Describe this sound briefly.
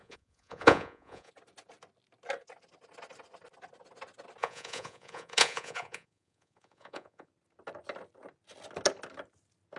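Close-up handling of small hard plastic toy parts: scattered clicks, taps and light scraping as decals are pressed on with a craft blade and pieces are fitted into place, with stretches of silence between.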